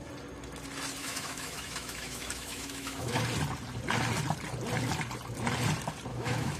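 Consul 13 kg top-load washing machine starting its agitation cycle: the agitator begins churning about three seconds in. Soapy water and socks slosh in surges roughly once a second over a steady motor hum.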